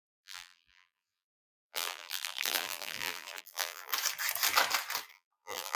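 Plastic bag of limes crinkling and rustling as it is slit open with a cleaver and handled, starting about two seconds in with a short break near the end.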